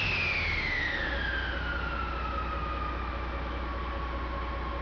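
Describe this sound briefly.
Detroit Diesel Series 60 11.1-litre inline-six diesel running steadily at raised speed with a high turbocharger whine.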